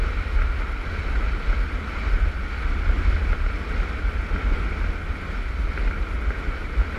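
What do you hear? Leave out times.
Wind rushing over the microphone of a skier moving down a groomed piste, with the steady hiss and scrape of skis sliding on snow.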